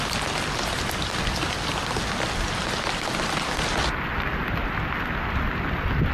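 Rain falling: a steady hiss dotted with many small, sharp drop ticks.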